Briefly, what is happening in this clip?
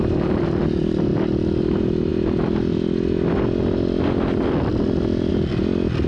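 2009 Honda CRF250R's single-cylinder four-stroke engine running under load as the dirt bike rides singletrack, its revs rising and falling with the throttle.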